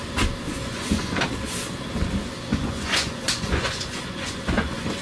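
A dozen or so irregular sharp clicks and knocks, like objects being handled and set down, over a faint steady hum.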